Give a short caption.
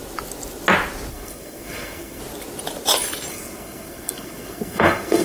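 Metal and plastic parts of a homemade ultrasonic soldering iron clicking and clinking as it is pulled apart and pieces are set down on a wooden workbench. There are scattered single knocks.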